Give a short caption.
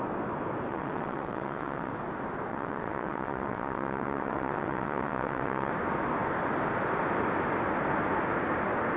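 Airbus A380 jet engines running as the airliner rolls along the runway.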